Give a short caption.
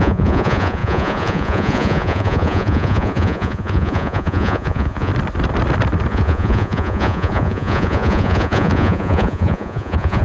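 Wind buffeting the microphone over the noise of a truck driving at motorway speed.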